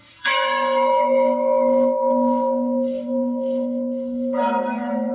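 Large brass temple bell struck twice, about four seconds apart. Each strike rings on long with several overtones and a wavering low hum that slowly fades.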